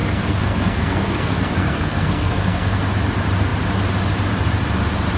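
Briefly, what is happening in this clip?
Textile waste recycling machine running steadily: an even, loud mechanical rushing noise with a low steady hum underneath.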